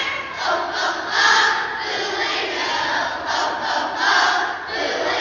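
A group of young children shouting together in unison, phrase after phrase, loud and strong.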